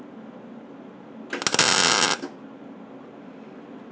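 MIG welder striking an arc for a tack weld on a steel steering rod: one crackling burst lasting about a second, starting about one and a half seconds in.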